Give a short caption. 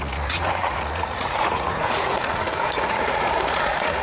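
Skateboard urethane wheels rolling over concrete, with sharp pops and clacks of the board's tail and wood hitting the ground during tricks.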